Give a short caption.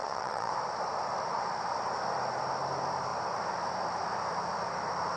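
Steady chorus of insects at dusk: one constant high-pitched tone over a continuous background hiss, unchanging throughout.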